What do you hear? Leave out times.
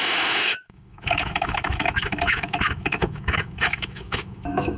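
Hand tools and steel suspension parts being worked on a car's rear axle.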